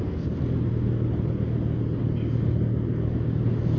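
Motorcycle engine running steadily while riding at cruising speed, a constant low hum with road and wind noise.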